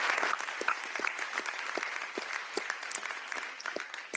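Audience applauding: many hands clapping together, starting suddenly and thinning to a few last claps near the end.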